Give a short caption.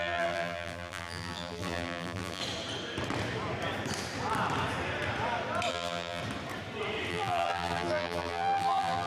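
Basketballs bouncing on a gymnasium's hardwood floor, with indistinct voices, all echoing in the large hall.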